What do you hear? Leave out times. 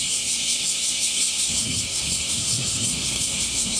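Cicadas buzzing steadily with a fast, even pulse.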